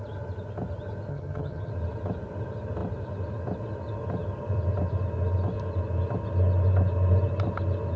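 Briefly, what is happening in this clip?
Portable diesel heater starting up: its blower motor hums steadily with a whine.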